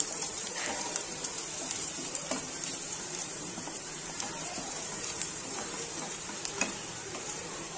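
Chopped garlic and ginger frying in oil and butter in a nonstick pan: a steady sizzle with scattered small pops, and a wooden spatula stirring and scraping the pan. The garlic is being fried until it changes colour.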